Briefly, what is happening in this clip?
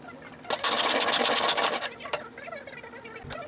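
Hand saw cutting a thin wooden shim in a plastic miter box.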